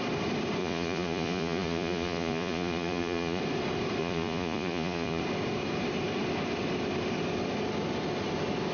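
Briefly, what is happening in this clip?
Case IH combine harvesters running steadily while harvesting wheat.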